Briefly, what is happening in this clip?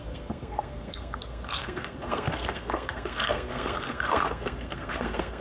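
A person biting into and chewing McDonald's chicken nuggets.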